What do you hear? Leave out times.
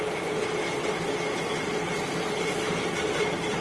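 Steady mechanical drone with a constant low hum, unchanging throughout.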